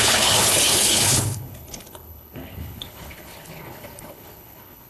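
Water running from a tap into and over a plastic filter housing in a stainless steel sink as the housing is rinsed out. The water stops about a second in, leaving only faint handling sounds.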